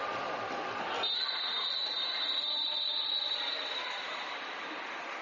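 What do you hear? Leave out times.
Ambient sound of an indoor futsal match in an echoing sports hall: a general wash of players' and spectators' voices and play.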